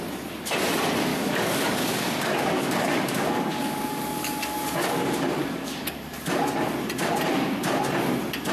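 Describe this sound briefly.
Factory workshop noise.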